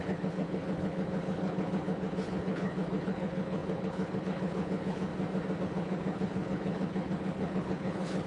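Loud machine running steadily, with a strong low hum and a fast, even pulse.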